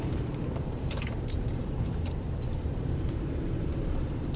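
Steady low rumble of a car's engine and tyres heard inside the cabin as it drives slowly, with a few light clicks about one to three seconds in.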